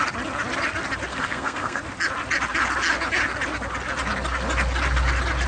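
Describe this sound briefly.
A large flock of mallards and white domestic ducks quacking over one another without a break as they crowd round to be fed.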